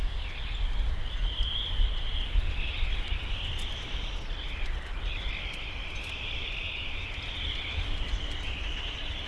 Portland Marina - wind at Portland Marina